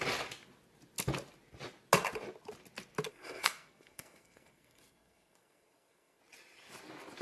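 Rustling and a few sharp knocks and clicks as small items are handled in a fabric suitcase, with a quiet pause in the middle.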